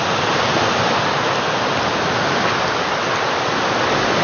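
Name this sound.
river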